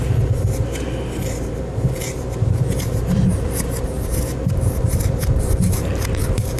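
Fingers and palms rubbing and brushing together close to the microphone: an irregular, soft swishing of skin on skin with light low thuds.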